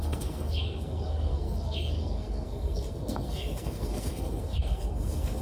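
A bird chirping in the background at an even pace, about once a second, over a low steady outdoor rumble, with one soft thump about four and a half seconds in.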